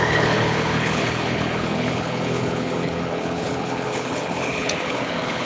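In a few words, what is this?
motor vehicle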